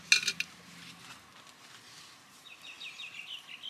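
Terracotta flowerpot knocked and clinking sharply a few times as it is handled to tip out its soil, followed by soft rustling. Small birds chirp faintly in the background near the end.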